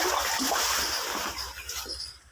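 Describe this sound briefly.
Ducklings peeping in a rapid, steady run of short high calls.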